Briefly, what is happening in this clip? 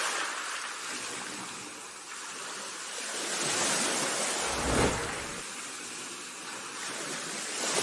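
Ocean surf and wind.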